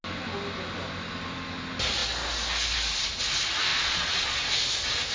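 A low steady hum, joined about two seconds in by a loud, steady hiss.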